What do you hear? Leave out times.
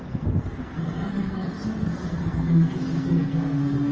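Large radio-controlled four-engined Avro Lancaster scale model flying a low pass.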